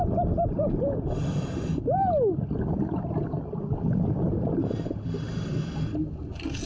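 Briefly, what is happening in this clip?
Scuba regulator breathing underwater.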